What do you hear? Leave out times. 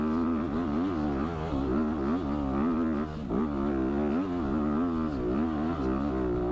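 Dirt bike engine in first gear under hard load on a steep hill climb, its revs rising and falling over and over as the throttle is worked.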